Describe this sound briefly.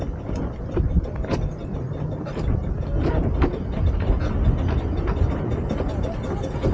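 Double-headed miniature steam train on 12¼ inch gauge track running slowly toward and past the listener: a low rumble with many scattered sharp clicks and knocks.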